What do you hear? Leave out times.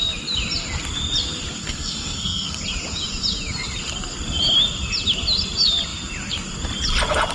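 A swamp chorus of many short, quick chirping calls overlapping one another, over a steady high insect whine.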